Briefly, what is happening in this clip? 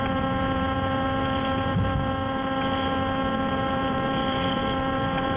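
Steady electrical hum made of many evenly spaced tones.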